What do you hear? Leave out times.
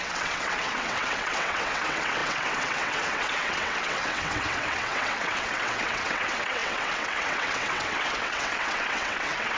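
A large audience applauding, breaking out suddenly after a silence and going on steadily.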